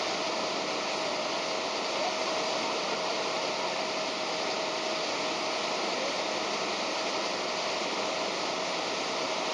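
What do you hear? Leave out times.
Churning water of a motorboat's wake rushing steadily behind the stern, with the boat's engine running underneath and a faint steady whine.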